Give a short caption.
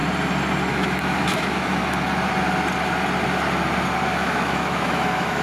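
Valtra tractor's engine working steadily under load as it pulls a Pöttinger four-furrow plough, growing louder as it approaches.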